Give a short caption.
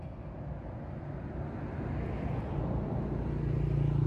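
A motor vehicle's engine passing close by.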